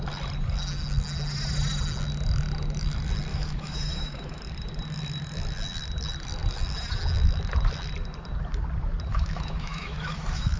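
Spinning reel being wound while a fish is played on the rod, with a run of fine ticks near the end. Wind rumbles steadily on the microphone underneath.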